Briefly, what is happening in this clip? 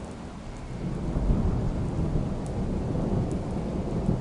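Thunder rumbling over steady rain in a thunderstorm.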